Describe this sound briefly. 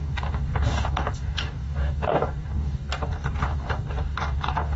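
English springer spaniel in labour making faint, irregular wet mouth clicks and smacks, as of licking, with a few louder smacks, over a low steady hum.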